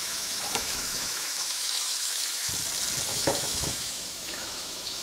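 Smoked bacon slices frying in a stainless steel pot, a steady faint sizzle, with a few light knocks along the way.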